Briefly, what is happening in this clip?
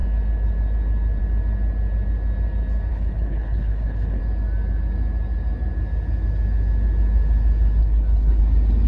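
Deep, steady drone of a DSB class ME diesel-electric locomotive powering a double-deck push-pull train away from the platform.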